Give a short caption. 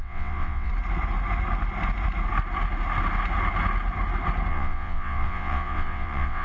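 Steady, loud wind noise buffeting a bike-mounted GoPro's microphone as a bicycle descends at speed.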